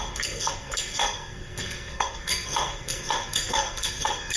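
Brass hand pressure pump being stroked to pressurize an outboard gearcase for a leak test: a steady run of sharp metallic clicks, two or three a second, one with each stroke.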